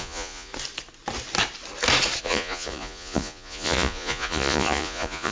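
Mailer packaging being torn open and handled by hand: irregular rustling and sharp ripping noises, the two loudest rips about two and four seconds in.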